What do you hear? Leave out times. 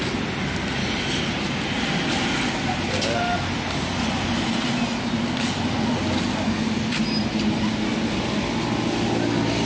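Motor vehicle engine and traffic noise running steadily.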